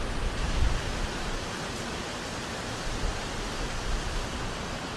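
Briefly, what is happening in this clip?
Summer wind blowing through a forest: a steady rushing hiss with low gusts that swell and fall.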